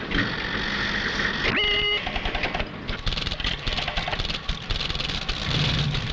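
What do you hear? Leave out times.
A rotary telephone being dialled.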